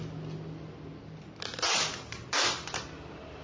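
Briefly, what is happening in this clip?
A series of sharp clicks and knocks at irregular intervals, about eight in all.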